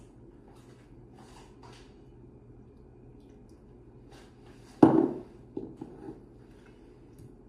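Olive oil poured quietly from a glass cruet over steaks in a stainless steel bowl, then a sharp knock about five seconds in as the glass cruet is set down on the table, followed by two lighter knocks.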